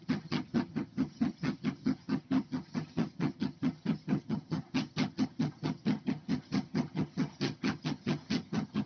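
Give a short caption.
Two-cylinder LMS Stanier Black Five 4-6-0 steam locomotive No. 5407 running with a quick, even beat of exhaust chuffs.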